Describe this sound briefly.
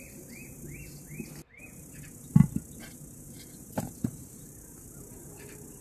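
Birds and insects: a bird repeats a run of quick rising chirps several times over a steady high hiss of insects. Scattered light knocks and clatters.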